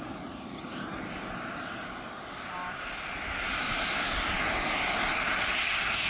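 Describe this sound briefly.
RC model jet's turbine engine running with a steady rush and faint whine that swells and fades several times.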